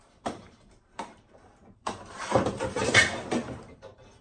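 Two light knocks, then about two seconds of clattering and scraping as the LCD panel and its metal chassis are lifted out of a 30-inch Apple Cinema Display's housing.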